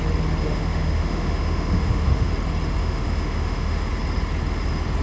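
Parked police SUV idling: a steady low engine rumble.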